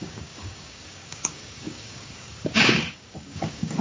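A few faint clicks over low hiss, with one short, louder noise about three-quarters of the way through.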